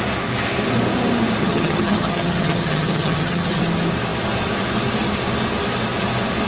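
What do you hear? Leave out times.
GM 3.1-litre V6 engine idling steadily.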